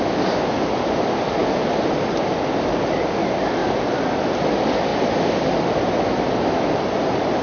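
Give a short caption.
Steady rush of a fast-flowing river running high after recent rain, an even wash of water noise with no separate events.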